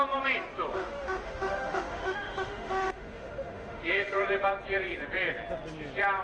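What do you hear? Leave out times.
Speech: people talking, in phrases with short pauses.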